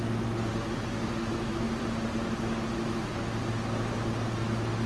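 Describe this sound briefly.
Steady low mechanical hum over an even hiss.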